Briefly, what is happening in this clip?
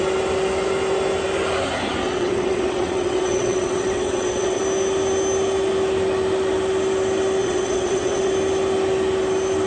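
Vax OnePWR cordless portable carpet cleaner running steadily with its suction on, extracting spilled milk from thick-pile carpet.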